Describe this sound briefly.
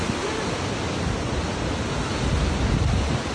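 Steady rushing roar of a mountain torrent cascading through a rocky gorge.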